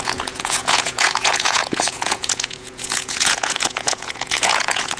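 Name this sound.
foil wrapper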